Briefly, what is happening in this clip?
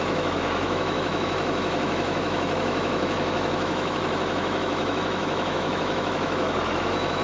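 John Deere 450C crawler's diesel engine running steadily, its note changing briefly a few times as the transmission is shifted during a pressure test.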